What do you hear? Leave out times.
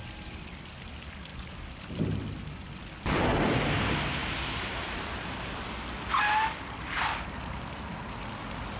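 Tesla cars sliding across a wet skid plate, their tyres hissing through the water spray over a steady low rumble.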